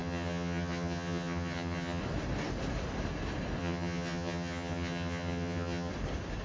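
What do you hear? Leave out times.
A freight train of empty steel hopper cars rolling across a steel girder railroad bridge overhead.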